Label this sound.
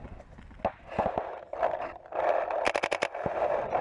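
paintball marker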